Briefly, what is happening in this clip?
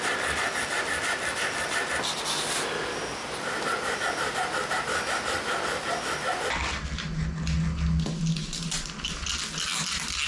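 Fret eraser (abrasive rubber block) rubbed back and forth over corroded metal frets in quick, even strokes, polishing off the corrosion.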